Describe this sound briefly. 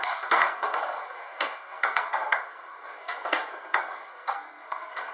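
Table tennis balls clicking rapidly off the table and bat in a fast practice rally, with balls fed by a table tennis robot.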